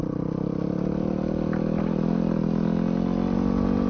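Yamaha WR250F dirt bike's single-cylinder four-stroke engine running steadily under light throttle, its pitch climbing gently as the bike picks up speed.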